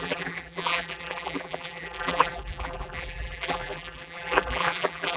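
Footsteps on loose, rocky desert gravel: slow, uneven steps under a second apart.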